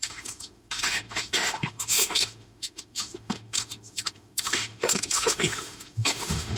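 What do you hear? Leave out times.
Shell of a boiled balut egg being cracked and picked off by fingers: a run of short, irregular crackles and clicks, with close-up biting and chewing of the egg between them.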